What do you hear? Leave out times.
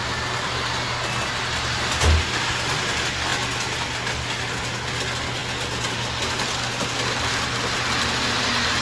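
Two model train locomotives pulling a passenger car running along sectional track.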